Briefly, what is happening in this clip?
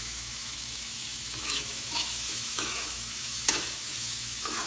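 Carrots sautéing in hot oil with onion, garlic and ginger: a steady sizzle, with a utensil stirring and knocking against the pan in irregular sharp clicks.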